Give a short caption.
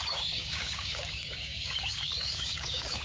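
A dense, steady chorus of many small birds chirping, with irregular splashes and rustles of water and netting as hands work through a mesh box trap standing in shallow water.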